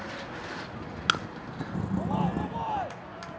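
A single sharp crack of a baseball bat meeting the pitch, about a second in, with a brief ringing ping, followed by voices shouting from the crowd and dugout.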